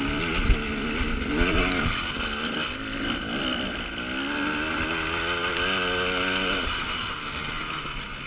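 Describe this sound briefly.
Enduro dirt bike engine being ridden hard on a rough trail, its pitch rising and falling repeatedly with the throttle and gear changes.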